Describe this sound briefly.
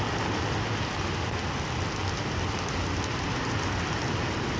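Heavy rain falling on a wet city street, a steady hiss.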